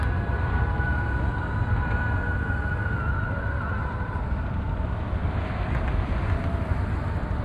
Europe / France / Istanbul - Galata bridge - Istanbul
Zoom H4, soundman